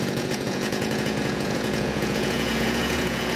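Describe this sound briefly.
Small two-stroke grass-trimmer engine running steadily at a fast idle.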